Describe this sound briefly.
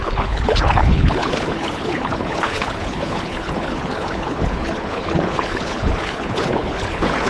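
Sea kayak moving through choppy water: water splashing and rushing against the hull and paddle blades dipping and splashing with each stroke.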